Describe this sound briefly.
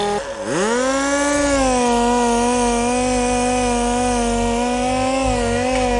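Air-powered orbital sander whining at a steady pitch as it sands old paint off a car's body panels.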